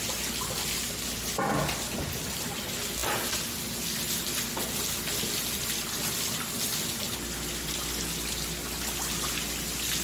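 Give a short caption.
Running water, as from a tap at a fish-cleaning sink.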